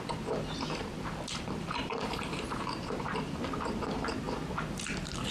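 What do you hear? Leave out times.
Close-miked chewing and wet mouth smacks of a person eating bakso meatballs and fatty beef tetelan in chili sauce: irregular soft clicks and smacks throughout, louder in short clusters.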